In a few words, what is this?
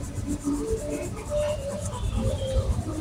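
pencil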